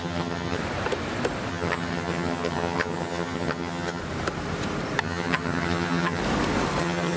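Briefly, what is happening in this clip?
Wooden pestle pounding fresh herbs in a wooden mortar, a series of irregular knocks.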